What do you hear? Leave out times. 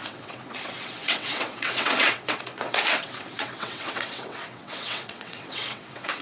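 Manila envelopes and papers handled on a wooden table.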